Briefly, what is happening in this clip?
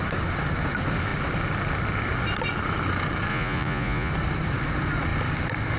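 Motorcycle ride through heavy rain heard from a helmet camera: a steady rush of wind, rain and tyres on the wet road over a low engine hum, with scattered sharp clicks.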